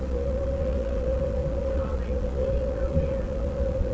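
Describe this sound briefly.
A steady single-pitched background whine with a low hum beneath it, unchanging throughout.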